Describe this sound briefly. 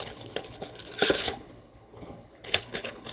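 A small cardboard toy box being opened by hand and a figure pulled out of it: irregular scrapes, rustles and clicks of the packaging.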